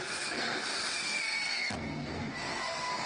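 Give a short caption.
Jet engine of the School Time jet-powered school bus running loud.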